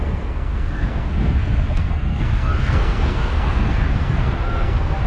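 Wind buffeting the microphone over the steady wash of small waves breaking on the beach, with faint distant voices.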